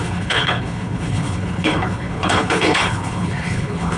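Toilet paper being pulled from a railcar restroom's enclosed roll dispenser: a few sharp clacks and rattles from the dispenser and paper, the last ones bunched together around three seconds in, over a steady low hum.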